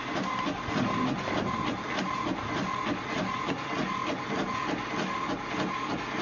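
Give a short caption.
HP Envy 6030 inkjet all-in-one printer printing a black-and-white copy.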